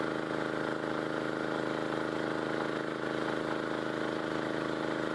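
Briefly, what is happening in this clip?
Four-stroke 6.5 hp petrol engine of a WP 30 water pump running steadily at a constant speed.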